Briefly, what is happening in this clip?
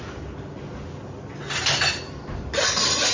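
Kitchen clatter.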